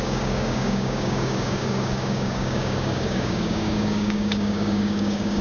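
Sportfishing boat's diesel engines running hard under heavy throttle, over the rush of the churned wake and wind. The engine note shifts a little past halfway through.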